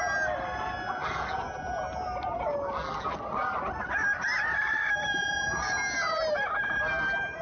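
A yard flock of chickens: several roosters crowing in long, overlapping calls while hens cluck. The sound cuts off abruptly near the end.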